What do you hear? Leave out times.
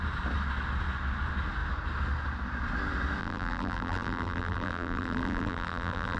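Small motorcycle riding at speed, its engine running under a heavy rush of wind on the microphone.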